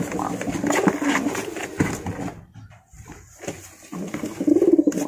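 Domestic pigeons cooing in low, wavering rolls, pausing briefly about halfway and starting again near the end. Short scuffs and rustles come from a pigeon being lifted out of a cardboard box.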